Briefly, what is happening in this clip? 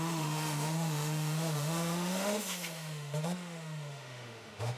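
Turbocharged diesel engine of a Ford pickup at full throttle under load, pulling a sled.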